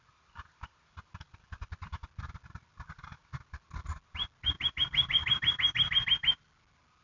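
A bird calling: scattered short chirps and clicks, then a fast run of about fifteen quick rising notes, around seven a second, that stops abruptly near the end.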